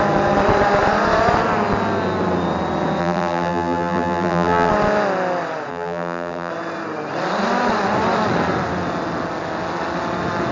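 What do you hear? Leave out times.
Quantum Nova quadcopter's four brushless motors and propellers whining in flight, heard from a camera mounted on the drone. The pitch rises and falls over and over as the throttle changes.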